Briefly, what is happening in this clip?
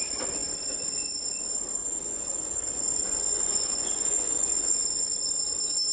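Freight train of empty wagons rolling slowly round a curve, its wheel flanges squealing on the rail.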